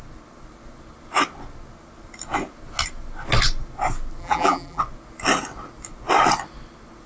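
Irregular computer mouse clicks and small knocks at a desk, about a dozen in all, with one louder thump about three and a half seconds in.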